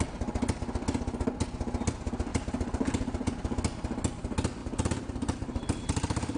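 Royal Enfield Bullet 350's single-cylinder engine running loud through a Kawasaki ZX-10R exhaust silencer, with a rapid, even beat and a few sharper cracks here and there.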